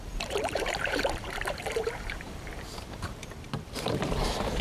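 A kayak is paddled into a creek bank and handled at the edge: water sloshing, with scattered knocks and scrapes on the hull. The loudest knock comes about four seconds in, as the gear in the boat is moved.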